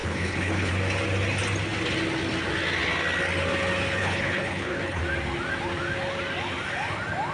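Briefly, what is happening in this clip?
Komatsu PC200 hydraulic excavator's diesel engine running under load, swelling and easing as the machine digs and swings.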